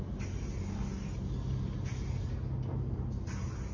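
Aerosol can of red marking paint sprayed in three short hissing bursts, over a steady low hum.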